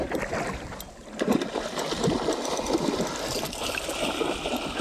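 Water splashing irregularly as a hooked longtail tuna thrashes at the surface beside the boat while it is gaffed.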